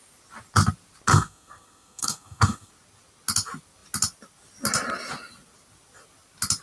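Computer mouse clicking: a handful of short, separate clicks spaced irregularly, the two loudest about a second in.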